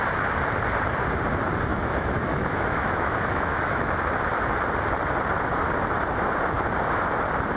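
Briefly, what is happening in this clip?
Riding on a 2015 Yamaha FZ-07's 689 cc parallel-twin: heavy wind rush over the helmet-mounted microphone at highway speed, which eases as the bike slows.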